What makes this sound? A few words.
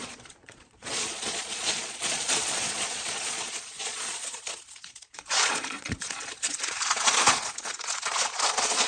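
plastic bag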